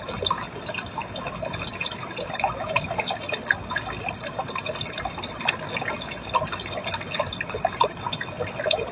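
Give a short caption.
Aquarium water trickling and dripping steadily, a fast patter of small drips and splashes.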